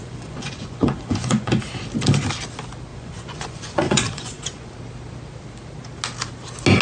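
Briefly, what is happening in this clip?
Sheets of folded paper being handled and their creases pressed and rubbed flat by hand: quiet, scattered rustles and scrapes.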